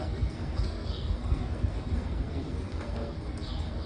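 Outdoor background: a steady low rumble with a few faint, short bird chirps, one about a second in and one near the end.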